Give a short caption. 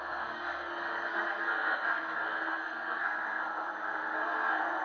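Drone of the Battle of Britain Memorial Flight's piston-engined aircraft (a Lancaster, a Spitfire and two Hurricanes) passing over.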